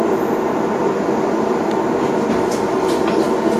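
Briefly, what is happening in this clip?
Interior running noise of a Frankfurt Pt-type tram car in motion, a steady rumble and rattle from the passenger compartment.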